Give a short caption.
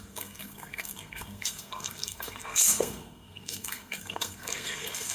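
Close-miked wet mouth sounds of a person gnawing and sucking meat off a braised pork backbone: irregular wet smacks and clicks with chewing between them. Several louder smacks stand out.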